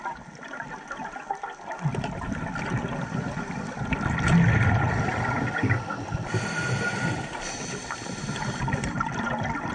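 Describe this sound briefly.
Scuba diver breathing underwater through a regulator.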